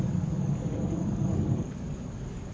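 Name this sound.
outdoor ambience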